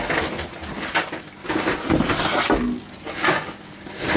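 Objects being handled and gathered up: several sharp knocks with rustling between them.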